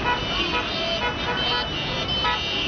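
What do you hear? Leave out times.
Street traffic with many car horns sounding steadily and overlapping, over the voices of a crowd.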